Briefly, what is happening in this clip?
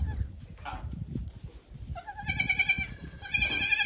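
Baby goat kids bleating: about ten high, quavering bleats, some short and some drawn out, in quick succession.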